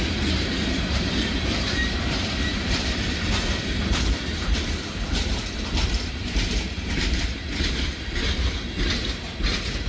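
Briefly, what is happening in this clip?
Freight train cars, tank cars and boxcars, rolling past with a steady low rumble and clickety-clack of steel wheels over the rail joints.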